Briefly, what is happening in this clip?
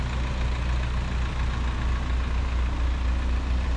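Truck engine idling steadily close by: a low, even hum, with street traffic behind it.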